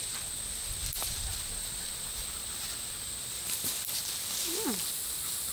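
Two sharp snips of hand scissors cutting goldenrod stems, about three seconds apart, with the stalks rustling as they are gathered. About five seconds in comes a short animal call that falls in pitch.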